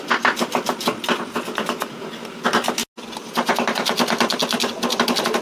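Cleaver chopping shallots on a wooden cutting board, the blade knocking on the board: scattered chops at first, then a fast, even run of many chops a second just past the middle.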